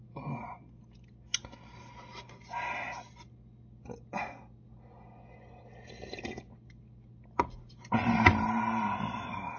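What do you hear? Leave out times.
A person eating cup ramen: short chewing and slurping sounds.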